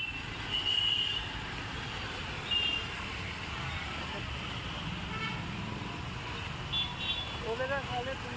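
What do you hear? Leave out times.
Busy street traffic: car and motorbike engines run steadily past.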